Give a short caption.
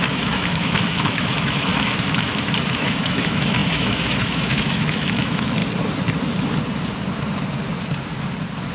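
Model railway goods wagons rolling along the track.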